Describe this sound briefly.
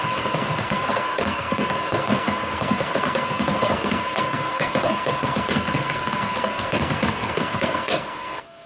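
Rapid, irregular keystrokes on a laptop keyboard as a text is typed.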